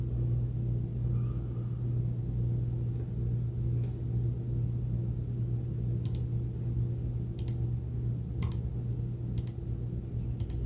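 Steady low hum with five sharp clicks about a second apart in the second half.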